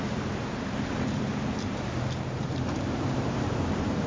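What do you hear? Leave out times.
Sea surf washing over a rocky shore: a loud, steady rush of waves.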